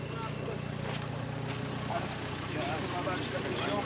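A stopped four-wheel-drive's engine idling with a low steady hum, which thins a little about halfway through, with faint voices in the background.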